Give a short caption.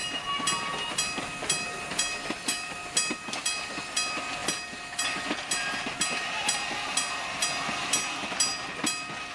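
Steam train passing close by.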